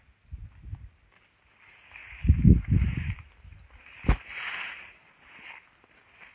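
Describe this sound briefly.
Cattle grazing tall Mombaça grass.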